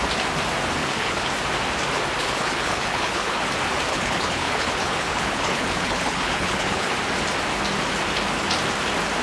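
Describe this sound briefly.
Steady rain falling and pattering on surfaces, an even unbroken hiss.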